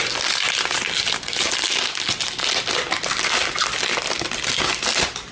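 Foil wrapper of a Panini Adrenalyn XL trading-card booster pack crinkling as it is torn open by hand, a dense crackle that dies away shortly before the end.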